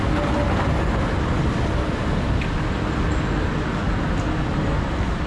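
Steady low rumble of airport terminal background noise, the hum of a large hall, with a faint click or two.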